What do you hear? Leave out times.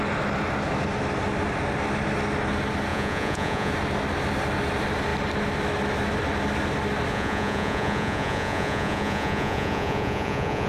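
Car ferry's engines running under way.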